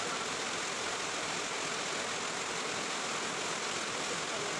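Heavy rain falling on a corrugated metal roof, a steady, unbroken hiss. A single click near the end.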